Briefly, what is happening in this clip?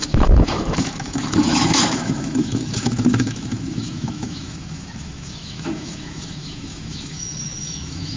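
Handling noise at a wooden nest box: rustling, scraping and knocks against the wood.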